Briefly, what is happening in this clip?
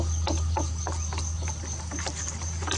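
Wooden chopsticks stirring wet flour batter in a stainless steel tray, with many short clicks and scrapes of wood against the metal.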